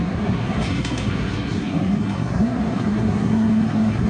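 An engine running steadily close by, a continuous low drone, over busy street noise.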